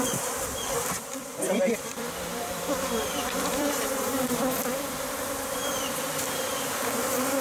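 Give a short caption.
A colony of honey bees buzzing in the air around their freshly exposed comb, a steady wavering hum of many wings. A few sharp knocks sound here and there among the buzzing.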